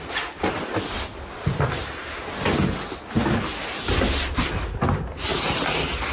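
Footsteps and knocks from a wooden door being pushed open in an empty house. From about three and a half seconds in, a low rumble and rushing hiss join them, like wind on the microphone once outdoors.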